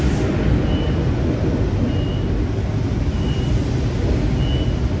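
Double-deck electric suburban trains running on the tracks, a steady low rumble. A short high beep repeats about every second over it.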